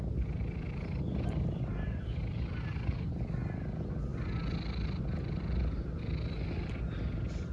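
Tabby cat purring steadily while its head is being stroked.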